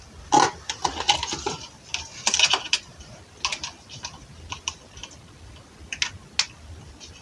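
Irregular clicks and light rattles from a petrol fuel injector and its wiring and hose being handled and connected. One sharp click comes about half a second in, then scattered small clicks through the rest.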